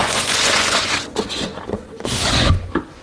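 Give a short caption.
Clear plastic wrapping crinkling and tearing as it is pulled off a cardboard product box, in several stretches.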